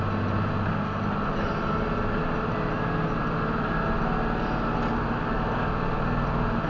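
Steady engine and road noise of a delivery truck driving in traffic, heard from inside the cab.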